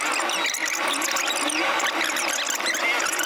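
Fast-forwarded dialogue: voices sped up into a dense, high-pitched, squeaky chatter, which cuts off suddenly at the end.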